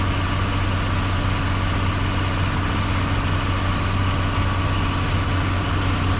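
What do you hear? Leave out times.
Engine of a large road vehicle running steadily at low speed, heard from inside the cab as an even low drone.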